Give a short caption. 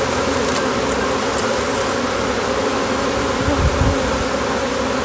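A freshly hived swarm of honey bees buzzing in a steady, continuous hum around an open hive box.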